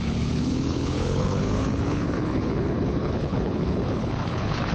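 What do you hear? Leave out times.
A motorcycle engine heard from the rider's own bike while riding through a series of bends. The revs rise and fall again and again, with wind rushing over the microphone.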